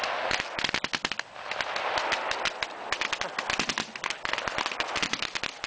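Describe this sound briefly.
Automatic gunfire: many rapid shots crackling in quick, irregular bursts.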